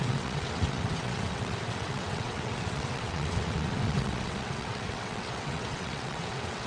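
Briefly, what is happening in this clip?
Steady rain falling.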